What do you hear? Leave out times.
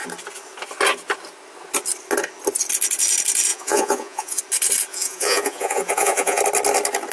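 A knife sharpening rig being put together on its stand by hand: parts knock and click into place, with two stretches of fast rattling clicks in between.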